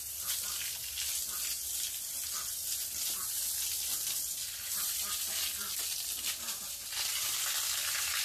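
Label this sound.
hose spray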